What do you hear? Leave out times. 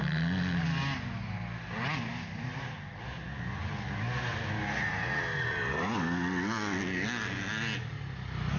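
Motocross dirt bike engines revving hard on a dirt track, the pitch climbing and dropping again and again with throttle and gear changes.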